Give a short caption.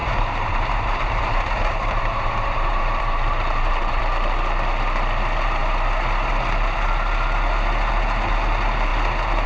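B-Mod dirt-track race car's V8 engine running at a low, steady idle, heard from inside the cockpit.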